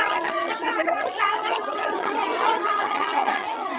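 A group of women chattering and laughing over one another, several voices at once.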